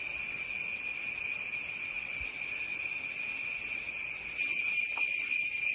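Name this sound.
cicada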